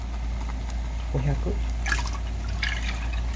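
Milk being poured from a glass measuring cup into a saucepan: short splashing pours about one and a half and two and a half seconds in, ending in drips. A steady low hum runs underneath.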